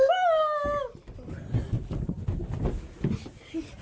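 A child's high voice draws out one word for about a second, then the phone's microphone picks up rustling and irregular low bumps and clicks as it is handled and moved.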